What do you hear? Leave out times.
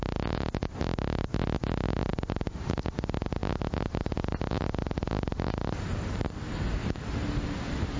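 Malfunctioning stream audio.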